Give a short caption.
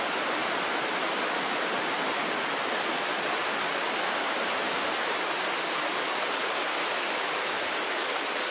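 Fast mountain stream rushing over rocks: a loud, steady, even hiss of white water that holds unchanged throughout.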